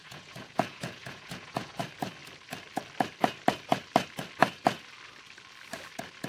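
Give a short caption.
Cleaver chopping red chilies and garlic on a thick wooden chopping block.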